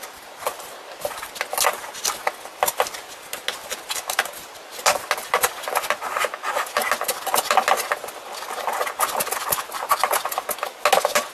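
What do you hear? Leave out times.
Handling noise: cross-stitch fabric rustling while the wooden rods of a scroll frame are laid on it and moved about, giving irregular clicks and taps throughout.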